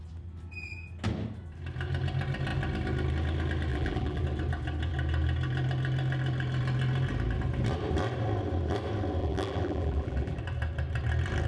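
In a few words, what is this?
car engine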